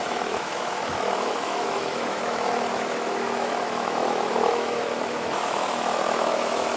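Stainless-steel bowl cutter (bowl chopper) running with a steady, even-pitched machine hum while it works minced chicken together with spices and water into sausage paste.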